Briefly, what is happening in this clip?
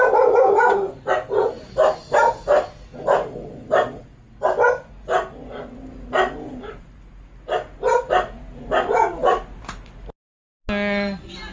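A dog barking repeatedly in short, separate barks at an irregular pace.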